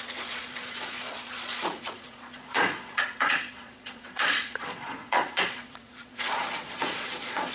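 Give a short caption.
Office-chair casters being pushed and snapped into the leg sockets of a nylon five-star chair base: a string of sharp plastic knocks and clicks, with several stretches of rustling between them.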